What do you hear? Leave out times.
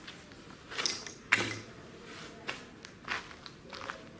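Irregular crunches and clicks of grit and debris on a concrete floor, from footsteps and a dusty fabric banner being moved about.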